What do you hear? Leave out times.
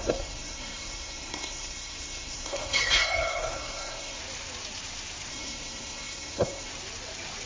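Heavy rain pouring down steadily on a street and shop roofs.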